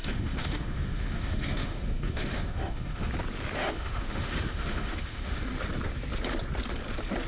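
Mountain bike descending a rough dirt singletrack at speed: steady wind rush on the camera microphone over the rumble of the tyres, with scattered rattles and clicks from the bike over roots and rocks. A short rising squeak near the end, after which the noise drops away.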